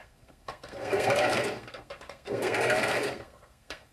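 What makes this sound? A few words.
sewing machine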